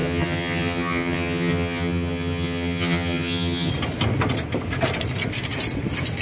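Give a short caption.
Motorcycle engine running steadily with road noise while riding.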